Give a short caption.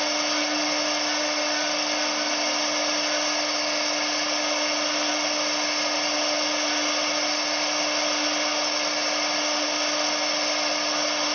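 CNC router spindle running steadily while its carving bit routes a relief pattern into MDF board: a constant whine over the even hiss of the cut.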